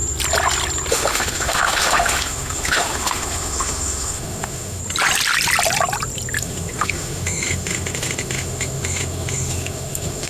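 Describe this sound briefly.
Water poured and sloshed in several irregular bursts.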